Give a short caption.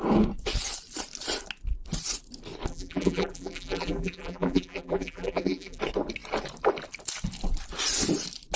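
Close-miked eating sounds: loud wet slurps of spicy buldak fire noodles and chewing, in quick irregular bursts one after another.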